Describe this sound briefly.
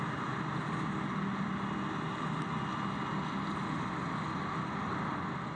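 Krone BigX 770 self-propelled forage harvester running steadily under load as it chops maize and blows it into a trailer, with a tractor engine running alongside.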